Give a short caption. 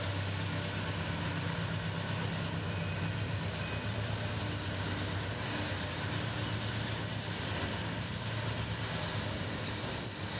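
Freight train passing: the diesel engines of GE C40-9W locomotives running with a steady low drone, over the noise of wheels rolling on the rails.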